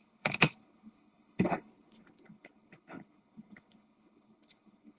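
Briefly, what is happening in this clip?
Trading cards and a rigid plastic card holder handled on a tabletop.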